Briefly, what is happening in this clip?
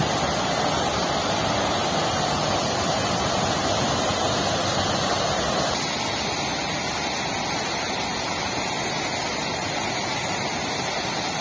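Park fountains splashing: a steady rush of falling water spray.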